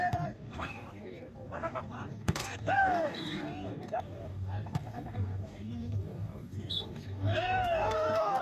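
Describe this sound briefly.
A volleyball being struck during a rally.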